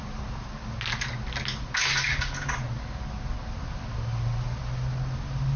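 Heavy fishing leader line and its rig hardware crackling and rustling in the hands while being coiled up, with a short cluster of crackles about one to two and a half seconds in, over a steady low hum.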